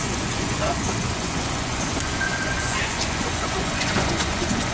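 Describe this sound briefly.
Steady outdoor background noise with faint, low voices and a few short knocks.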